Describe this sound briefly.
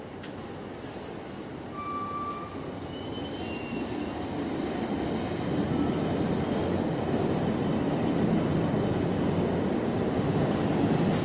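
Freight train of enclosed car-carrier wagons rolling past.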